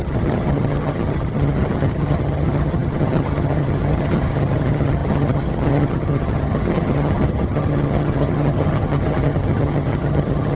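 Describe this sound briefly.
Phoenix bass boat running at speed on open water: a loud, steady rush of wind on the microphone over the noise of the outboard motor and hull.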